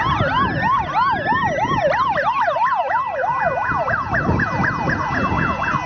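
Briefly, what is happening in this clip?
Several emergency-vehicle sirens of a road convoy sounding at once.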